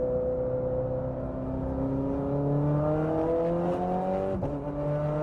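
Straight-piped Ferrari 430 Scuderia V8 accelerating hard, its note climbing steadily in pitch, then an upshift about four and a half seconds in, after which it drops and climbs again.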